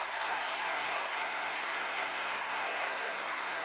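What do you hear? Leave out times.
Audience applauding loudly and steadily for a long stretch, with a few voices calling out over the clapping.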